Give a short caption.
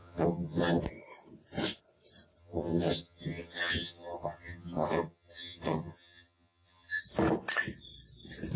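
Wooden knife handle scales handled on a wooden tabletop: a series of irregular knocks as the pieces are set down and knocked together, with rustling and scraping in between.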